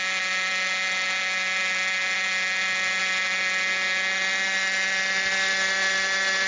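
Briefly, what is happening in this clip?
Hybrid RC helicopter in flight: its OS 50 Hyper glow two-stroke engine and rotor make a steady drone.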